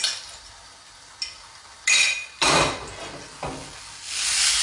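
A fork clinking and scraping in a ceramic bowl as beaten egg is poured into a hot frying pan, with two sharp ringing clinks about two seconds in. Near the end a hissing sizzle of the egg frying in the pan swells up.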